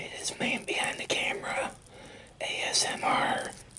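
A man whispering close to the microphone in two phrases.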